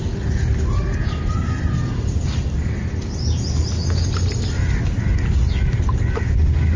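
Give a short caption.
Damp brown sand crumbled by hand into a plastic tub of muddy water, giving small scattered patters and plops, over a steady low rumble. Birds chirp in the background.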